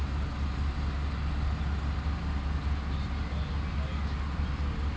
cologne, stadtgarten, schreddermaschine am weg
schreddermaschine des grünflächen amtes entsorgt äste - zu beginn im hintergrund kirchglocken der christus kirche
stereofeldaufnahmen im mai 08 - morgens
project: klang raum garten/ sound in public spaces - outdoor nearfield recordings